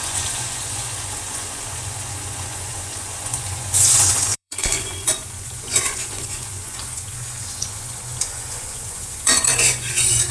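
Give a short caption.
Batter-coated date balls deep-frying in hot oil in a metal kadai.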